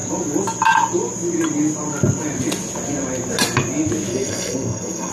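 A steady high cricket trill runs throughout, over the small sounds of eating from a glass plate: a few sharp clicks of a spoon and dish, the loudest about a second in and again about three and a half seconds in.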